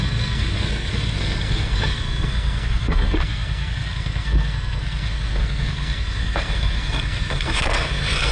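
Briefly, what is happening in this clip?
ATV engine running steadily under throttle as it rides through mud, with scattered knocks and clatter.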